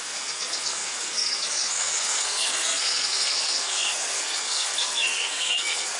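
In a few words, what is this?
bird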